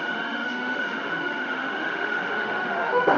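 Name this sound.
electric train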